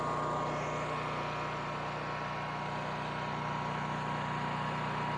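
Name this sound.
generator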